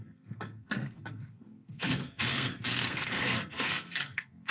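Cordless impact wrench hammering on a seized downpipe flange bolt. A few clicks and knocks of the socket come first, then about two seconds in the wrench hammers in loud bursts for nearly three seconds.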